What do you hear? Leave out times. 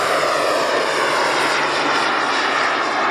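Model jet's 210-size turbine engine running with a high whine as the RC delta-wing jet taxis and takes off.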